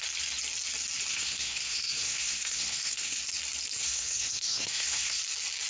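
Sliced onions sizzling steadily in hot mustard oil in a metal kadhai, with a few clicks of the spoon as they are stirred.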